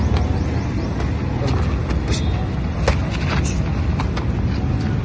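Boxing sparring: irregular sharp slaps and scuffs from gloved punches and footwork on dirt, over a steady low rumble.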